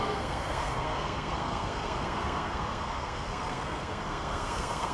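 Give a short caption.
Steady street traffic noise, a dense even rumble of passing vehicles.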